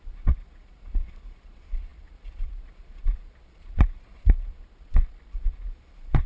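Footsteps of a person walking through tall dry grass and scrub, picked up by a camera carried on the body: steady dull thuds about one and a half a second with faint brushing of stems.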